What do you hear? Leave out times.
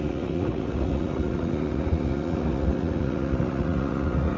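Outboard motor running as a small aluminium boat travels across the water, with some wind on the microphone.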